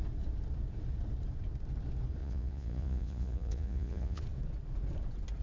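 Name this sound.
car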